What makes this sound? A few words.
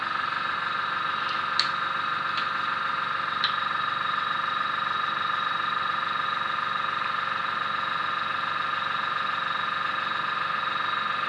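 whine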